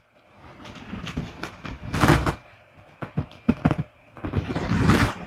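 Handling noise from a baitcasting reel being turned over in the hands: soft rubbing and rustling with a few light knocks.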